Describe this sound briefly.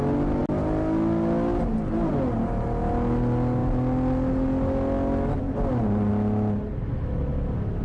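V6 Camaro engine heard from inside the cabin under hard acceleration, revving up through the gears.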